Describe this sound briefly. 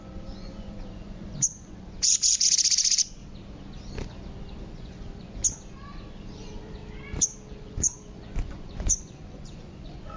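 Male olive-backed sunbird singing.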